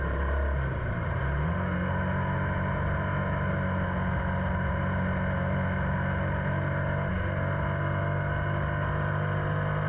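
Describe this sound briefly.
On-board sound of a Formula Vee race car's air-cooled Volkswagen flat-four engine running hard at racing speed.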